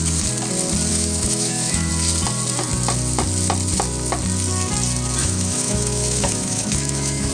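Rice and scrambled egg sizzling in oil in a nonstick frying pan while a spatula stirs and breaks up clumps of rice. A quick run of spatula scrapes and knocks comes about two and a half to four seconds in.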